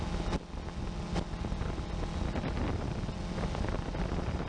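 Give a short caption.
Multirotor drone's motors and propellers buzzing, heard through its onboard camera.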